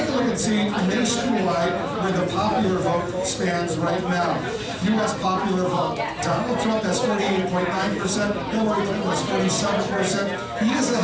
Flatbush - Ditmas Park, Brooklyn, NY, USA - Election Night in a Bar in Brooklyn.
Election Night in a Bar in Brooklyn.
USA presidential election of 2016, held on Tuesday, November 8, 2016.
Zoom H4n